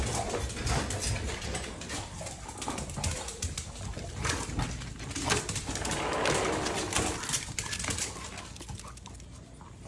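Dogs moving about and making low vocal noises, amid many sharp clicks and rattles; it quietens about seven and a half seconds in.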